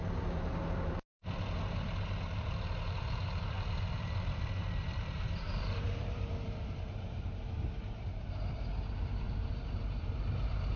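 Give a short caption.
Caterpillar D6 bulldozer's diesel engine running steadily at a low, even pitch, heard close up from on the machine.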